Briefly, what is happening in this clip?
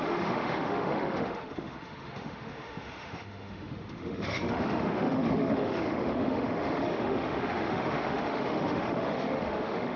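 Pickup truck with a Sno Power front plow driving and pushing heavy, slushy snow, heard from a camera on the hood as a loud rushing noise.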